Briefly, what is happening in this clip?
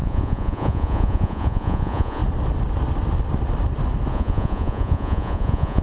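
Honda NC700X parallel-twin motorcycle engine running on the move, under a heavy low wind rumble on a chest-mounted action camera's microphone.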